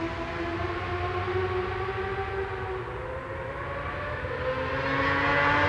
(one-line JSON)
{"title": "Brands Hatch GP Circuit, West Kingsdown, Longfield, UK - world superbikes 2004 ... supersport practice ...", "date": "2004-07-31 10:00:00", "description": "world superbikes 2004 ... supersport 600 practice ... one point stereo mic to minidisk ... time approx ...", "latitude": "51.35", "longitude": "0.26", "altitude": "151", "timezone": "Europe/London"}